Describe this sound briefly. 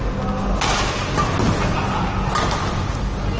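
Badminton rally.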